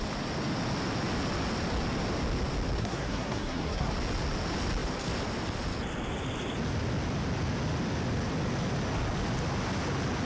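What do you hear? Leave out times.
Whitewater rushing around a kayak running a rapid, a very loud steady roar, with abrupt jumps where the footage is cut.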